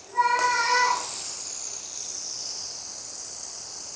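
Fidget spinner whirring with a faint, steady high hiss. About half a second in there is a short, loud pitched call of steady pitch, under a second long.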